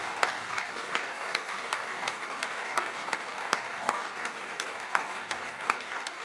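Audience applauding: many hands clapping in a dense patter, with sharper single claps standing out close by, dying down slowly toward the end.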